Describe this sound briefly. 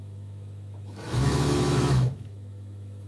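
Industrial overlock (serger) machine humming steadily as it idles.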